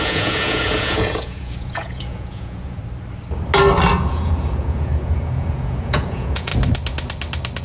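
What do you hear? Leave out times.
Clinks and knocks against a ceramic bowl.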